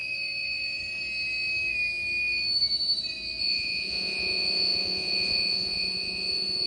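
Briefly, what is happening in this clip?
Freight train's hopper wagons rolling past on the track: a steady high-pitched squeal of steel wheels over a low rumble.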